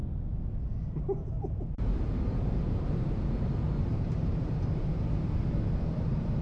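Steady, loud roar of machinery and ventilation in a vinyl-film factory hall. It starts abruptly about two seconds in, after a lower rumble.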